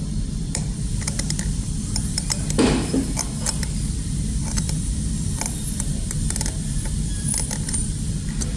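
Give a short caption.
Steel enamel hatchet scraping and clicking on a plastic typodont molar, shaving the walls of the cavity preparation by hand. The result is irregular small clicks and short scrapes over a steady low hum.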